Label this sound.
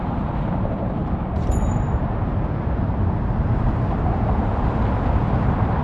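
traffic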